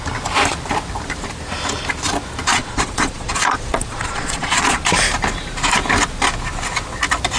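Hands working a plastic part out of a molded paper-pulp packaging tray: scattered light clicks, scrapes and rustles, with a few sharper clicks about three and a half seconds in.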